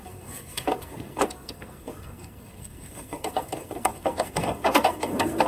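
Light metal clicks and taps from a socket wrench turning the rear shock absorber's lower mounting bolt: a few scattered at first, then coming in a quick run through the second half.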